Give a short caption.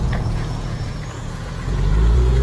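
2020 Land Rover Defender's engine running at low speed with a steady rumble.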